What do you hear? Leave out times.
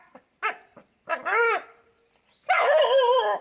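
Dog barking repeatedly at close range, with longer wavering whines mixed in; the calls come in short runs with gaps between them.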